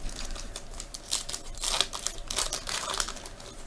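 Plastic-foil trading card pack wrapper crinkling in the hands and being torn open, in a run of irregular crackles that is busiest about the middle.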